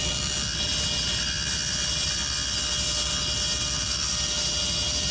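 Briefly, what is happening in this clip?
Table saw running steadily with a steady whine. Its lowered blade is cutting a shallow groove around a wooden dowel that is rolled slowly across it to form a tenon.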